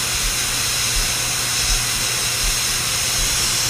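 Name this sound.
gas torch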